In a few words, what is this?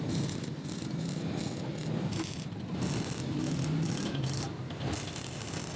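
arc welding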